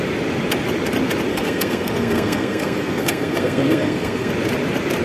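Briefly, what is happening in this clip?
Spanner and metal hand tools clinking against the bolts of a Hero motorcycle during roadside repair.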